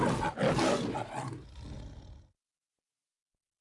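The MGM logo lion roar: a lion roaring twice, the second roar trailing off into weaker growls that stop about two and a half seconds in.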